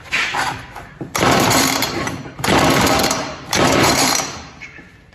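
Ryobi chainsaw's recoil starter cord pulled three times in quick succession, each pull a rasping rattle of about a second, without the engine catching.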